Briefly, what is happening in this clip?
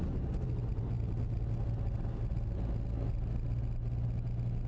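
A car engine running steadily, with tyre and road noise, heard from inside the cabin on a winding road.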